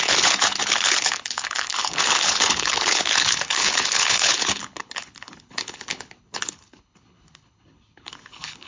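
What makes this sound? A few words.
plastic bag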